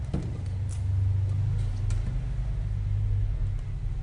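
A steady low hum throughout, with a few light clicks and taps from handling the opened tablet's plastic casing.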